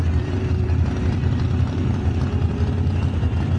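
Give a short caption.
Supercharged drag boat engine idling with a loud, steady deep drone.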